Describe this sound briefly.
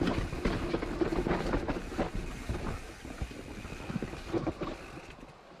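Propain Spindrift enduro mountain bike ridden fast down a dirt forest trail: a steady rolling noise of tyres over dirt and roots, broken by many quick knocks and rattles as the bike hits the rough ground.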